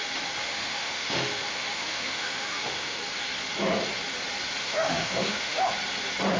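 Steam locomotive blowing off steam: a steady hiss from the standing engine.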